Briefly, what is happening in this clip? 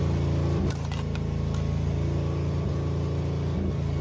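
An engine-driven arc welder runs steadily throughout.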